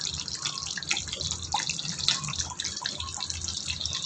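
Thick chicken gravy simmering in a pan: faint, irregular bubbling and popping.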